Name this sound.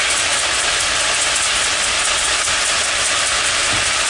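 frying food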